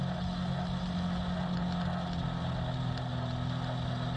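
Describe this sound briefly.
Sea-Doo personal watercraft engine running steadily under way, with water rushing past.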